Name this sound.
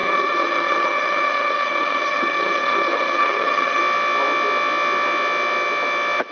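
water pump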